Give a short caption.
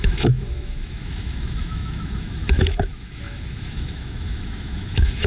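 Handling noise on a GoPro camera held on a Karma Grip: a low rumble of wind and rubbing on the housing, broken by four pairs of sharp knocks and clicks.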